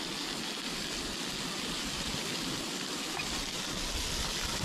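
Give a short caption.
Beef short ribs and a whole fish sizzling on the grates of a portable gas grill as they are reheated: a steady hiss.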